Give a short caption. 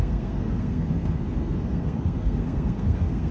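Steady low rumble inside the cabin of an Airbus A319 taxiing after landing, its CFM56 engines at idle.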